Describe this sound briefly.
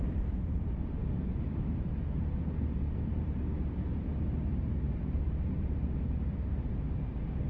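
Electric passenger train on the JR Tokaido Main Line heard from aboard while running: a steady rumble of wheels on rail and running gear.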